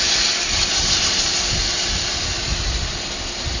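Water poured into a hot aluminium kadai of fried potatoes, hissing and sizzling as it hits the hot oil and pan. The hiss starts abruptly and slowly dies down as the water settles.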